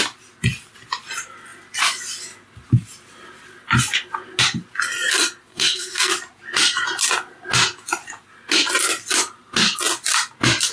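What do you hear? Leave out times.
Rolling pin working thin pastry dough, with many sharp, irregular crackles and clicks as spilled sugar grains are crushed under it.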